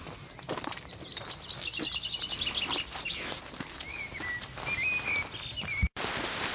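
Small songbird singing: a fast trill of high notes that steps down in pitch, followed by lower warbled notes. After a brief dropout about five and a half seconds in, another high trill begins.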